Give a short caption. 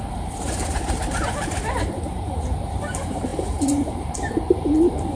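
A dove cooing.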